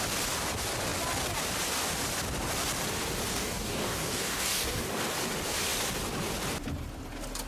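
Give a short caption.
Loud, even rush of wind and water from a boat running at speed, its wake splashing.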